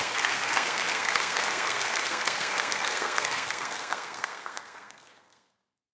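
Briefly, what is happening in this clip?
Audience applauding.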